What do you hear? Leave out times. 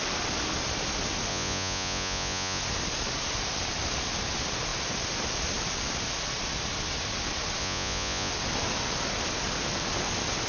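DIY gas turbine engine running at idle, about 26,000 RPM: a steady rushing hiss of air through the compressor.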